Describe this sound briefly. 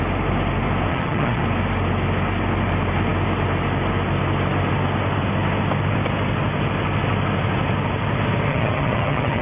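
Cabin noise of a Piper PA-28 light aircraft: the piston engine and propeller drone steadily.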